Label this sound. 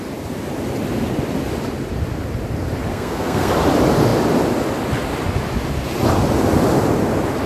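surf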